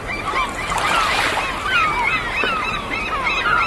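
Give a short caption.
A flock of birds calling: many short, overlapping chirping calls that keep up without a break, over a faint steady hiss.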